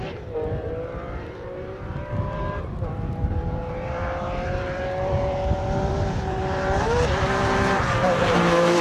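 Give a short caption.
Rally cars driving flat out on a tarmac stage, engines revving hard up through the gears with quick drops at each gear change and lifts for corners.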